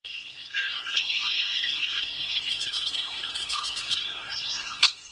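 A dense chorus of many small birds chirping and twittering at once, with quick rising and falling chirps. There is one sharp click about five seconds in.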